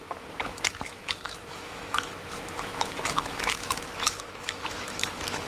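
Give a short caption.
Close-miked mukbang eating: a person biting and chewing battered chicken feet with his mouth open, full of small crisp clicks and wet smacking. There are a few brief breaks in the sound.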